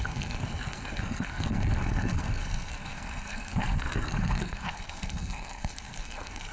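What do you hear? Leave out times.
Underwater recording: muffled water sloshing and a low rumble from the swimmer's movement, swelling louder a few times.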